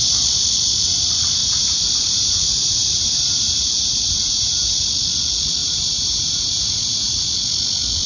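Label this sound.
cicada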